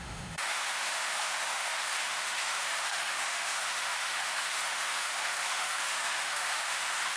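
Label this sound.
rain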